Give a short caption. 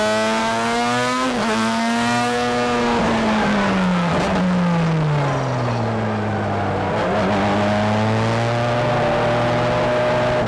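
Star Mazda race car's Mazda rotary engine, heard onboard at full throttle.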